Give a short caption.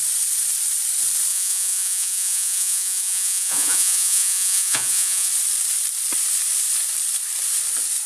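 Blanched, drained broccoli, carrots and beans hitting hot oil and garlic in a non-stick frying pan.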